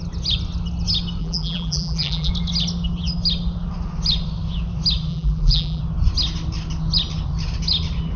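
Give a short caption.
Songbirds chirping and singing, many short rapid chirps and trills throughout, over a steady low hum and rumble.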